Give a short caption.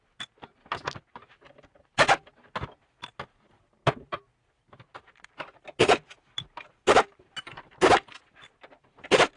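Pneumatic impact wrench rattling in a dozen or so short trigger bursts as it spins out the bolts of a dewatering pump's aluminium outer casing.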